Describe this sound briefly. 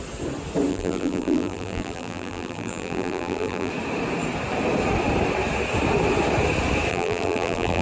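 Tokyo Metro 8000-series subway train pulling out of an underground station and accelerating past along the platform. A motor whine rises in pitch over heavy wheel and rail noise.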